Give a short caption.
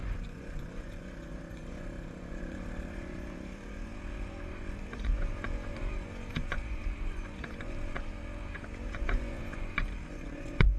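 Dirt bike engine running as it is ridden, its pitch rising and falling with the throttle.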